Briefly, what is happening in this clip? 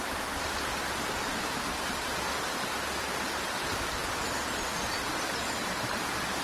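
Steady rushing of a fast, shallow river current flowing over a stony bed.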